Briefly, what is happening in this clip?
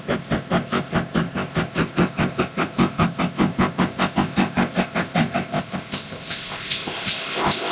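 GWR steam locomotive working hard.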